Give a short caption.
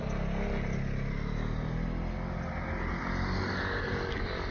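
A motor vehicle passing close by.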